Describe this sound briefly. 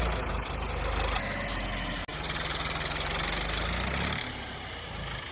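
A vehicle engine running steadily with a deep rumble.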